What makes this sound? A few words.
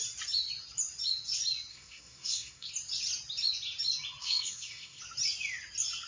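birds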